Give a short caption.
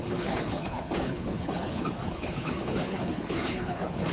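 Open railroad car rolling along the track behind Pennsylvania Railroad No.643 steam locomotive: a steady rumble of wheels on rail, with irregular clicks and clacks.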